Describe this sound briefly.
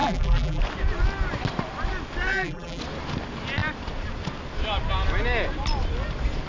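Players shouting and calling to one another during a youth soccer match, in scattered bursts. A few sharp thuds of the ball being kicked come through.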